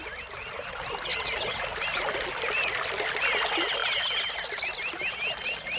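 Nature ambience that fades in over the first second: many quick, overlapping chirps over a steady rush of running water.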